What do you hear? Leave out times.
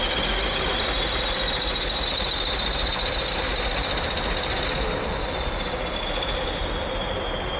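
Class 20 diesel locomotive moving slowly away over pointwork.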